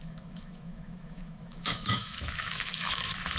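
Two sharp clinks about two seconds in, as a ceramic spoon is set against a bowl, each ringing briefly. Then a plastic-gloved hand kneads coconut milk into a sticky banana and rice-flour dough in a stainless steel bowl, with a steady wet squishing and glove rustle.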